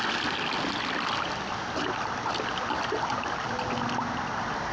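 Water sloshing in a shot-through plastic water jug as it is handled, with scattered clicks and knocks.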